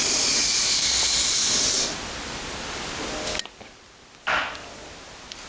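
A loud, high-pitched hiss lasting about two and a half seconds that cuts off suddenly, followed about three and a half seconds in by a single sharp click and, a second later, another short sudden noise.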